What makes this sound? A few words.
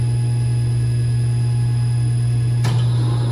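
electrical hum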